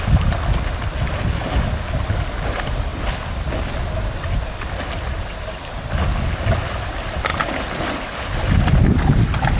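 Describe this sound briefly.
Wind buffeting the microphone in gusts, with the splashing of horses wading through shallow lake water.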